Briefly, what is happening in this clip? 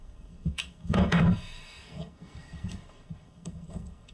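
A hex screwdriver and small metal frame parts of a carbon-fibre quadcopter being handled: scattered clicks and knocks.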